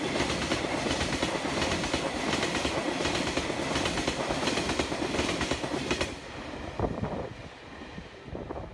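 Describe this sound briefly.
Freight train of Taki tank wagons hauled by an EH500 electric locomotive passing at fairly high speed. Its wheels clatter over the rail joints in a fast, rhythmic clickety-clack.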